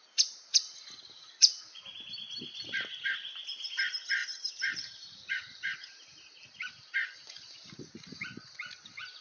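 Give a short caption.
Several songbirds singing and calling in the trees.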